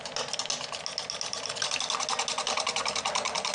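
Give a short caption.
Wire balloon whisk beating a thin cake batter in a mixing bowl: rapid clicking of the wires against the bowl with wet slapping, growing faster and louder.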